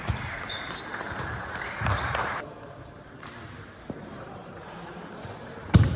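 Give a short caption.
Table tennis ball hits ringing in a sports hall.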